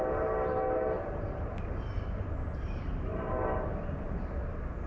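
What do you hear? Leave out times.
An approaching freight locomotive's multi-chime air horn sounding its chord.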